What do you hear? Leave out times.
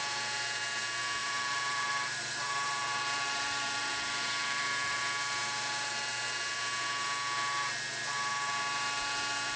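KAMIOKA VMC-800 vertical machining center milling a cone-shaped mold under coolant: a steady high whine from the spindle and cutter.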